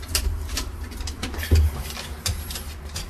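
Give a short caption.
Newborn French bulldog puppies squeaking and making small cooing grunts, over scattered soft clicks.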